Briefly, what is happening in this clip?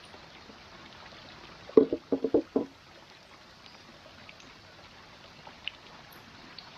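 Water running steadily, like a trickling spring.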